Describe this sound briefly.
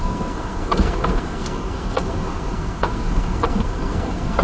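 Car driving through city streets, heard from inside the cabin: a steady low rumble of engine and tyres.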